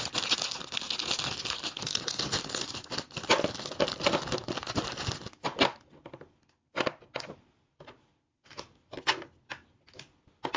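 Clear plastic candy packets crinkling and rustling steadily as wax candies are unwrapped, for about six seconds. After that, scattered light taps and short rustles as the candies are set down on a cardboard tray.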